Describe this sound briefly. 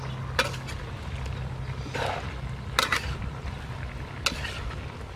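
Metal spatula clanking and scraping against a steel wok in irregular strokes as eel and sliced vegetables are stir-fried, with frying sizzle underneath.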